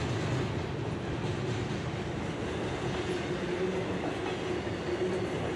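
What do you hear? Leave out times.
Intermodal freight train of flatcars loaded with highway trailers rolling past: a steady rumble of steel wheels on rail, with high-pitched wheel squeal that comes and goes.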